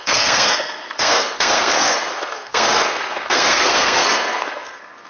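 A .22 Ruger pistol firing five quick, unevenly spaced shots at steel plates, each followed by the ring of a plate being hit. The ringing fades out about a second after the last shot.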